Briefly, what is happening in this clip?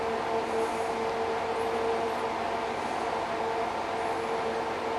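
Explosion-proof exhaust fan running steadily, a hum with several held tones over a rush of moving air, drawing air out of the sealed spray booth.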